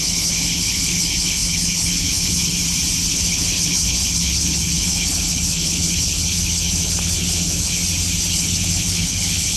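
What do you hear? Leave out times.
Cicadas buzzing steadily, a high-pitched drone over a faint low hum.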